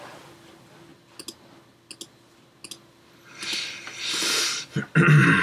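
A few faint, sharp clicks in quick pairs, typical of a computer mouse being clicked to control video playback. Near the end comes a breathy exhale and then a louder throat or breath noise from the narrator.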